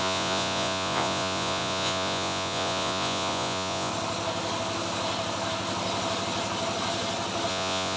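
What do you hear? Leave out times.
Homemade engine-driven circular sawmill running steadily.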